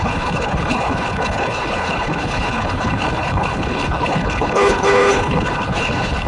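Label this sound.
vehicle horn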